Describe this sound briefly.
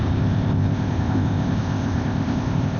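Heavy diesel engines of a Terex RH170 mining front shovel, with a Hitachi EH3500 haul truck alongside, running in a steady low drone as the shovel digs and swings.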